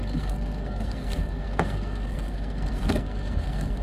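Metal spatulas tapping and scraping on a steel rolled-ice-cream pan as ice cream is chopped and spread, a few sharp clinks standing out, over a steady low machine hum.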